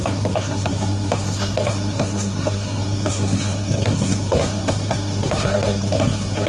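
Marker pen writing on a whiteboard: faint, irregular taps and scratches of the tip as letters and numbers are formed, over a steady low hum.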